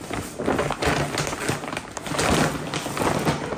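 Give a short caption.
Large woven plastic tote bag rustling and crinkling as things are packed into it, with soft knocks.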